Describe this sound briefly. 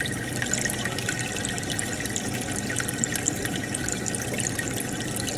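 Home aquarium water bubbling and trickling steadily, with many small drips and pops.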